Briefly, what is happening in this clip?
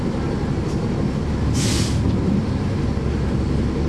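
Caterpillar C13 ACERT diesel engine of a NABI 40-SFW transit bus, heard from the rear seats inside the cabin, running steadily with road noise. A few short hisses cut in.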